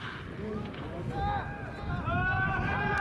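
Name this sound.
baseball bat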